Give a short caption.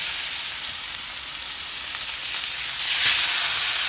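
Raw chicken breasts sizzling as they go into a hot non-stick pan of melted butter.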